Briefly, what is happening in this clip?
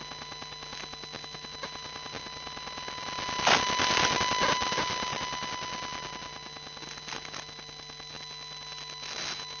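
Electromagnetic interference from a wifi router, picked up by a telephone pickup coil: a steady electric buzz of several fixed tones under fast crackling static.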